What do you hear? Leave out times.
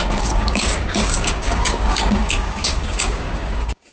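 Fingers squishing and mixing rice into egg curry gravy on a stainless steel plate, a close run of wet, sticky clicks and crackles.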